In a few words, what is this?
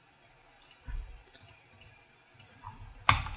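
computer mouse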